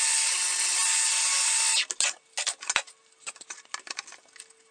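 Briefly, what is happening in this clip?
Bench drill press boring holes in plywood with a Forstner bit.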